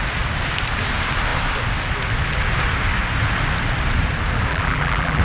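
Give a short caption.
Riverside Geyser erupting: its water and steam column and the spray falling back make a steady rushing hiss, with a low rumble underneath.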